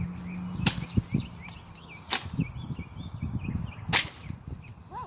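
A long pole striking the branches and leaves of a magnolia tree, three sharp cracks a couple of seconds apart.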